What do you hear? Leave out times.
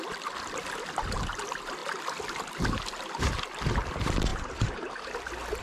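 Small shallow stream running over riffles: a steady rush of water.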